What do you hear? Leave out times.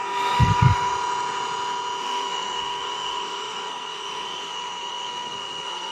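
Celestron NexStar 8SE's computerised drive motors whining steadily at one high pitch as the mount slews to a go-to target.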